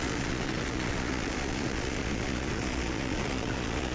Marolles-sur-Seine, France - Sand quarry
Workers are extracting sand in a huge quarry.